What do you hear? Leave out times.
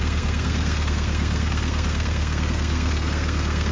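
Piper Arrow's piston engine and propeller running steadily at low idle on the ground, a loud, even low hum.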